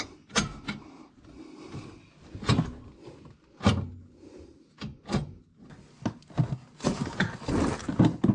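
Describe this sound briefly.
Irregular clicks, knocks and metallic clanks of hand tools and steering parts as a rack and pinion is handled.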